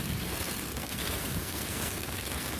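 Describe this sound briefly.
Footsteps crunching and rustling through dry wheat stubble, over a steady high hiss of field background.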